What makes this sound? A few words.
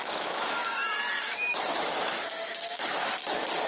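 firecrackers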